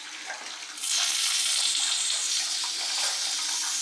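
Steady hiss of a child's aerosol foam bath soap being sprayed, starting suddenly about a second in.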